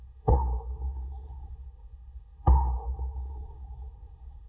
Hollow Stone Step
A Korg clip contact mic attached to a stone step that had been lifted by the ground shifting to expose a hollow space in the step underneath. The lifted step is hit with a yarn mallet repeatedly.
bass, contact-mic, drum, drums, field-recording, hollow, mallet-hit, percussion, percussive, stone